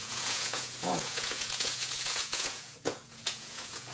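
Plastic bubble-wrap packaging crinkling and rustling as it is torn open with the teeth and handled, with a sharp crack about three seconds in.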